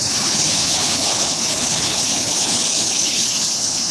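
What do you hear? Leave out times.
Steady rain falling, an even hiss.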